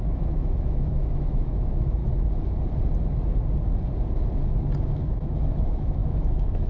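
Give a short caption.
Steady low rumble of engine and tyre noise inside a Jeep Cherokee XJ's cabin, driving on a snow-covered highway, with a few faint ticks scattered through it.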